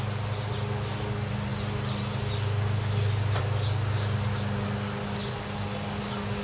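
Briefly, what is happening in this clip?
Car traffic on a neighbourhood street.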